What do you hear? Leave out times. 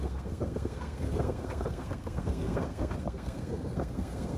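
The VW Passat driving hard through soft, sticky sand, its engine kept under load to hold momentum: a steady low rumble with tyre and body noise, and gusts of wind buffeting the microphone.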